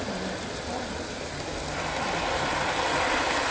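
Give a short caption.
Gauge 1 live steam tank locomotive running on its track.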